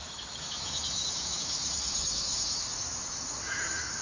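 Outdoor ambience: a steady high-pitched hiss over a low rumble, with a short higher tone near the end.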